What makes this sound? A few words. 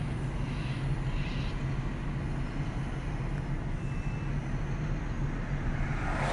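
vehicle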